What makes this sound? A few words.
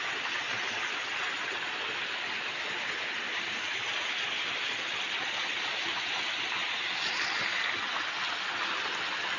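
waterfall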